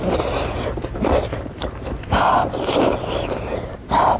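Close-up eating sounds of a person taking pieces of fish from a hot soup with chopsticks: slurping, biting and chewing in several short bursts.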